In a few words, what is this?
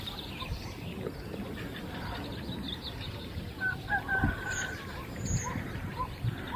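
birds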